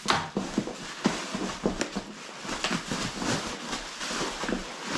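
Packaging being rustled and scraped inside a cardboard box as hands work the contents loose: irregular crinkles, scrapes and sharp cracks of plastic and cardboard.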